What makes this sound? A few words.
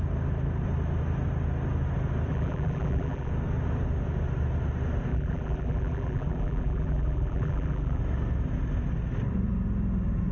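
motorcycle engine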